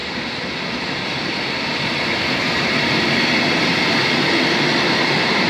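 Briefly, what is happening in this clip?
Passenger train coaches rolling past along the platform.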